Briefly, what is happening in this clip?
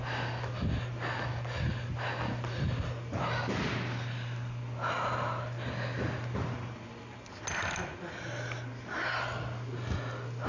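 Hard breathing of a woman exercising.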